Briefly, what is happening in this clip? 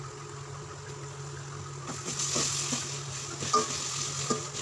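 A steady low hum under a quiet stretch.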